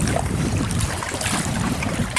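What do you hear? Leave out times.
Mountain stream rushing over rocks, a steady water noise, with wind buffeting the microphone.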